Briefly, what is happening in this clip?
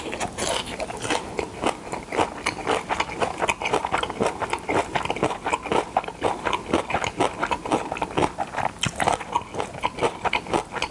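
Close-miked chewing of pressed boiled pork slices (pyeonyuk) and chewy seasoned dried radish strips (mumallaengi): a steady, rapid run of wet clicks, smacks and light crunches.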